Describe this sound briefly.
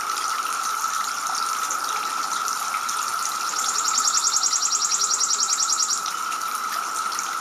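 Water from a two-tier garden fountain spilling steadily from the upper bowl into the basin.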